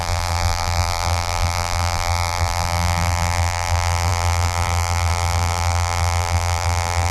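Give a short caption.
A huge outdoor DJ sound system (Devil Audio) playing a deep, pounding bass beat at full volume. The bass hits repeat without pause, and the recording is overloaded and distorted.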